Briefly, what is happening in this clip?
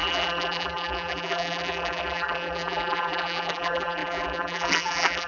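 Indoor volleyball rally in a large gym.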